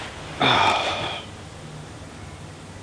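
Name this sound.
sigh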